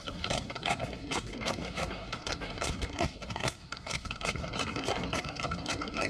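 A knife chopping quickly, about three or four irregular strokes a second.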